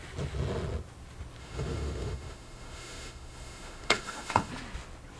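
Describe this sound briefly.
Hands rubbing and finger-pressing cotton quilting fabric against a table, in two short stretches of low rubbing.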